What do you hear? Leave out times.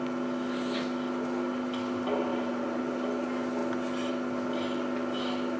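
Steady electrical hum made of several held tones, with faint scattered clicks and rustles.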